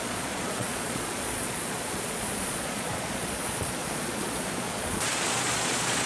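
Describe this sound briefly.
Steady rush of falling water from a waterfall and rocky mountain stream.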